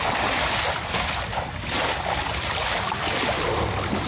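Water sloshing and splashing in irregular bursts, with a sharp click about three seconds in.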